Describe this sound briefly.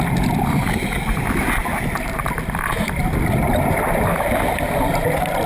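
Scuba regulator breathing underwater.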